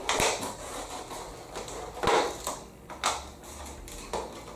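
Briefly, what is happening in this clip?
Plastic-and-cardboard product packaging being handled and pulled at, crinkling, with a handful of sharp snaps and knocks.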